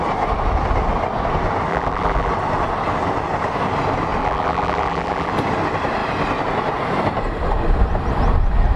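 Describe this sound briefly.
Indian Railways electric locomotive and its passenger coaches passing at speed: a steady rush and rumble of steel wheels on rail.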